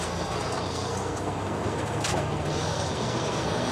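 Steady rumble of a moving vehicle heard from inside, with a sharp click a little past halfway and a faint high whine coming in soon after.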